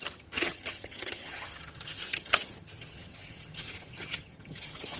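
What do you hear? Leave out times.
Slime mixed with foam beads being squished and kneaded by hand.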